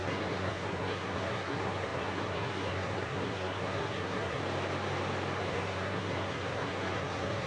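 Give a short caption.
Truck-mounted borewell drilling rig running steadily under load while drilling, a loud continuous engine hum and machine noise, with slurry flushing out of the borehole around the turning drill rod.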